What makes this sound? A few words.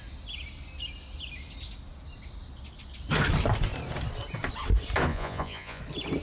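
birds, door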